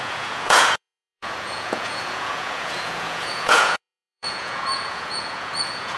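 Cricket bat striking a ball twice, about three seconds apart, each a single sharp crack. A high short chirp repeats about twice a second over steady background noise from a little past two-thirds through.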